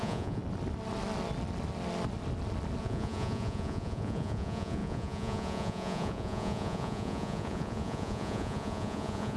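DJI Phantom 2 quadcopter's electric motors and propellers whining, heard from the camera mounted on it, several tones together that shift up and down in pitch as it holds and manoeuvres. Heavy wind buffets the microphone underneath.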